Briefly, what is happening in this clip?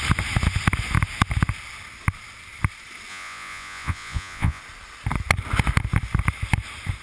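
Wind buffeting the microphone over the rush and hiss of water as a Fanatic Falcon 104 windsurf board planes at speed.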